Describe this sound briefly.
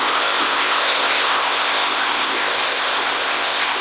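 A steady, even hiss like rain, with a few faint clicks and one dull knock.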